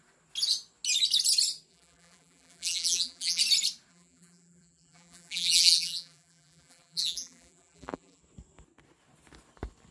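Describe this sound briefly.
A flock of lovebirds giving shrill, harsh chattering calls in six or seven short loud bursts, with quiet gaps between them.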